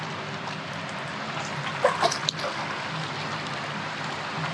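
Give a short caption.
River water running steadily past a rocky bank.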